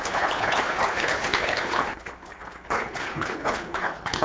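Audience applauding in a lecture hall: dense clapping for about two seconds, which briefly drops off and then carries on more thinly before fading.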